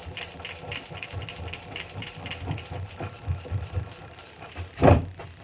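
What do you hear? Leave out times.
Clicking and rattling of a wooden cabinet door's concealed hinges being fitted to the face frame.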